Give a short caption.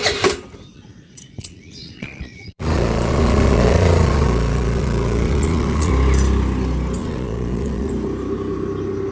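Honda Activa scooter's single-cylinder engine starting with a sudden loud onset and running as it pulls away.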